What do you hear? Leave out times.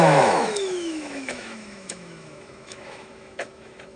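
Canister vacuum cleaner running steadily.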